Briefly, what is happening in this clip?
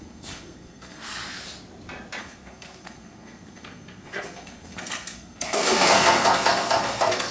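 Honda HR194 push mower's four-stroke engine being pull-started on a freshly cleaned carburetor.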